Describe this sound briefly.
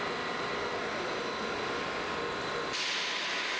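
Steady noise of heavy metal-fabrication machinery running, with faint steady whines in it, as a large plate rolling machine bends thick steel plate.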